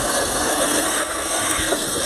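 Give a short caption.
Water jetting from a garden hose spray nozzle onto a diesel intake manifold and the paving around it, rinsing out its oily soot deposits.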